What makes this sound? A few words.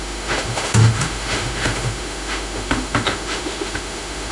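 keyboard latches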